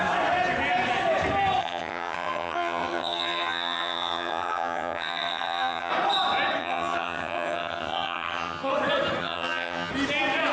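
Many voices talking at once, echoing in a gymnasium, with some thumps. Two steady high tones, each a little over a second long, sound about a third of the way in and again about halfway.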